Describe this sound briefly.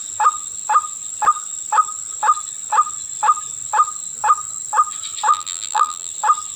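White-breasted waterhen (ruak-ruak) call.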